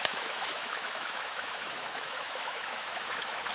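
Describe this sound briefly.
Shallow water running over stones, a steady hiss broken by scattered small splashes and clicks.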